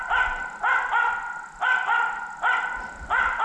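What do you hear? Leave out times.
A tree-barking hunting dog gives steady stand-barking, the rapid, rhythmic baying that holds a capercaillie hen up in a pine.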